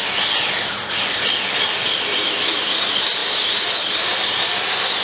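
Handheld electric stick blender running steadily in a tub of milk and flavour powder, mixing softy ice cream mix: a continuous motor whir with a wavering high whine that dips briefly about a second in.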